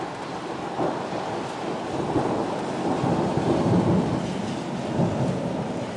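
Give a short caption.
Thunder rolling.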